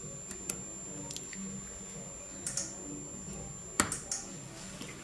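Scattered light clicks and taps, about six in all, the sharpest a little over halfway through, over a faint steady hum and a thin high whine.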